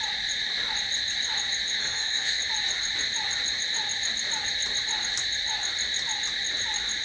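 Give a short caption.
Crickets trilling in a steady chorus, several high-pitched continuous trills layered together.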